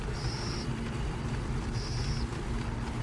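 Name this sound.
burrowing owl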